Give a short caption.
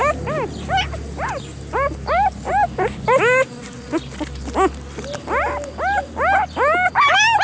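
Newborn puppies, eyes not yet open, whining and crying in a string of short high-pitched rising-and-falling cries, several voices overlapping.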